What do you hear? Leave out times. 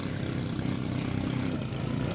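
Several pump boat engines running steadily as the racing boats set off through the shallows.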